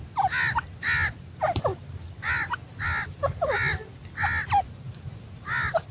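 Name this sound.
francolin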